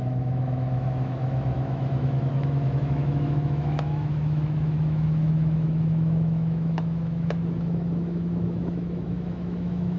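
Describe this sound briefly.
Motor launch engines accelerating hard from a standing start.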